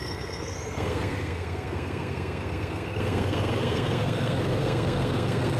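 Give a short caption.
Diesel locomotive engine idling with a steady low rumble.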